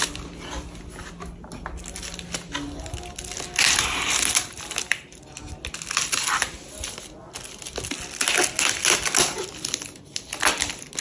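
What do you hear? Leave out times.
A cardboard shipping box being opened by hand: irregular scraping and tearing of packing tape and cardboard flaps.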